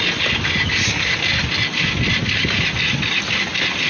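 Riding a bicycle along a paved street: a continuous, uneven low rumble of wind on the microphone and road noise.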